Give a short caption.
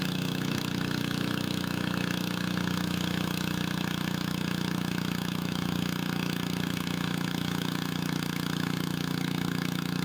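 Garden tractor engine working under load while pulling a weight-transfer sled.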